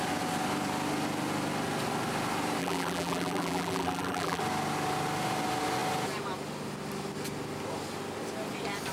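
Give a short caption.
Motor boat under way at a steady cruising speed: engine drone holding several steady tones over a constant rush of water and wind.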